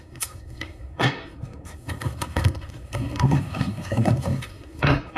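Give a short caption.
Tarot cards being shuffled and dealt onto a wooden tabletop: sharp taps and slaps as cards are set down, with short rustling bursts of shuffling.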